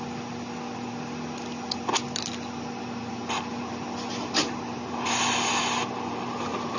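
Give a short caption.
Gas brazing torch flame hissing steadily as it heats the refrigerant line joints at a refrigerator compressor, over a steady low hum.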